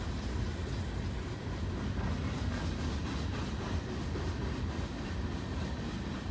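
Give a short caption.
Open-top hopper cars of a freight rock train rolling past: a steady low rumble of steel wheels on rail with a continuous clickety-clack.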